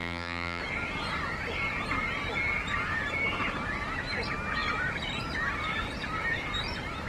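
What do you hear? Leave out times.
Great cormorant nesting colony: a dense, continuous chatter of many short, high calls overlapping one another.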